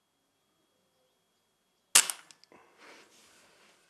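Air rifle firing a single shot about two seconds in: one sharp crack followed by a short, fading tail of quieter noise.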